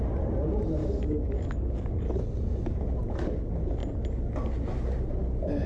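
Wind rumbling over the microphone with road and tyre noise while riding an electric scooter, with scattered short rattling clicks.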